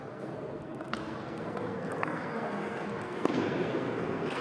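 A few sharp clicks of table tennis balls striking table and bat, about a second apart, over the background noise of a sports hall. The background grows louder about three and a half seconds in.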